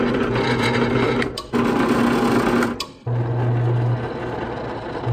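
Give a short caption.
Drill press running, its small pilot bit cutting into steel plate, a steady motor whir and hum.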